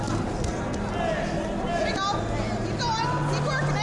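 Voices shouting across a large hall over a steady low hum, with a few sharp knocks in the first second.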